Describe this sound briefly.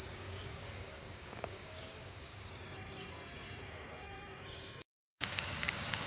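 Trains moving through a station yard: a steady low hum.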